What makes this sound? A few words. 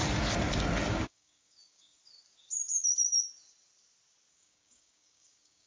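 bird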